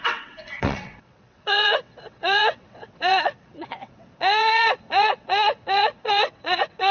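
A man's laughter tails off, then a single dull thump about half a second in. After that a woman laughs loudly in a long string of high-pitched 'ha' sounds that come faster toward the end.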